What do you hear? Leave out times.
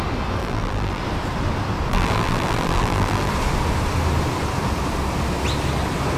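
Downtown street ambience: a steady low rumble of road traffic.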